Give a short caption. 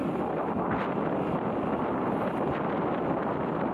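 Steady, loud wind rush on the microphone of a moving motorcycle, covering its engine and tyre sound.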